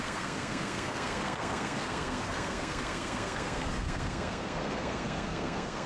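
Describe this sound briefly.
Steady rain falling.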